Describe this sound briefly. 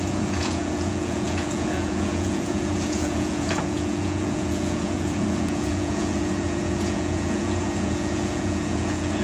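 Water running through an industrial washing machine's plumbing, over the steady hum of laundry machinery.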